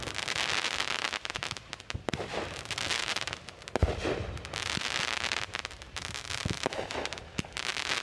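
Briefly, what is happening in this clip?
Aerial fireworks bursting one after another.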